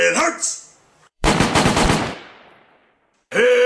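Burst of machine-gun fire, about ten rapid shots in under a second, with an echo that fades away.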